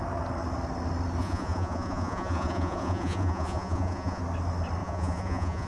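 Steady low rumble of outdoor background noise with a faint hum running through it, like distant traffic.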